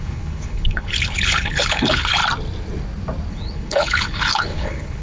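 Water trickling and splashing faintly in a few short, irregular bursts, as when water is poured or handled in a container.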